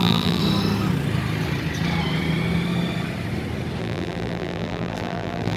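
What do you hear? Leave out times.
Small commuter motorcycle engine running at low speed on a riding-test course.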